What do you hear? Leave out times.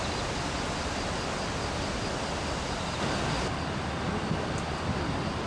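Mountain stream rushing over rocks, a steady even rush of water.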